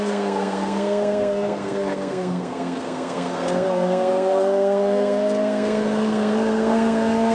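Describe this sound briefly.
Toyota Corolla AE86's four-cylinder engine heard from inside the cabin, revving hard under acceleration.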